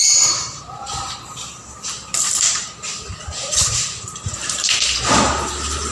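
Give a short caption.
A spatula stirring chicken curry in a non-stick pan.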